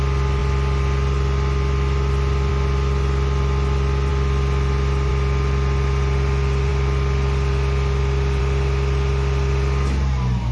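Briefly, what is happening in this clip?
Aerial lift truck's engine idling.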